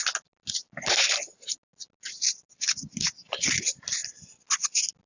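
Foil wrapper of a hockey card pack crinkling and tearing as it is opened by hand: quiet, scattered short crackles and rustles.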